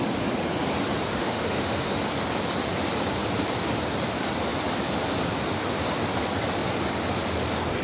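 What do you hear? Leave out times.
Shallow stream rushing down a stone-lined channel and over low steps in its bed: a steady, even rush of water.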